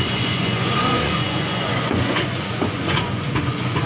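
A steady, engine-like rumble of machinery, with a few light metallic clicks of a T-handle box spanner turning a bolt on a loader rickshaw's engine.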